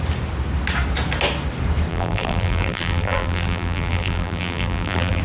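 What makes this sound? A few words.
hand tool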